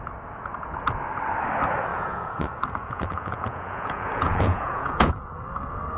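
Fat-tire electric bike riding over rough ground: a steady rushing noise from the tyres and drive, broken by many irregular sharp clicks and knocks from bumps and rattling parts.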